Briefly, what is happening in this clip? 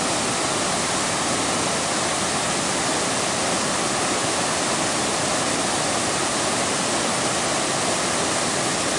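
Bald River Falls rushing: water pouring over a rock ledge and sliding down a steep rock face, a loud, steady rush with no change.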